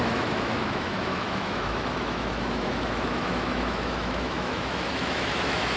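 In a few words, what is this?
traffic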